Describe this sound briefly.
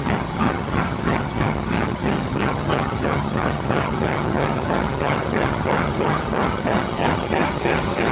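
BR Standard Class 4MT 2-6-4T steam tank locomotive working hard with a train.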